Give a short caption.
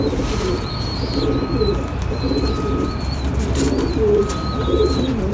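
Domestic pigeons cooing continuously.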